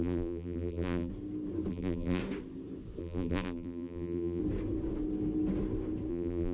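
A 150 hp Evinrude E-Tec two-stroke outboard is running hard, with the hull banging on waves about once a second. The engine note dips briefly about two and a half seconds in and then comes back up.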